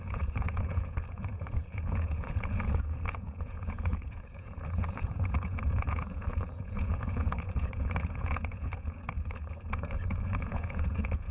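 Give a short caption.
Mountain bike rolling over a rocky dirt trail, heard through a handlebar-mounted camera: a constant low rumble of wind buffeting and vibration, with dense rattling and small knocks from the bike and mount over the stones.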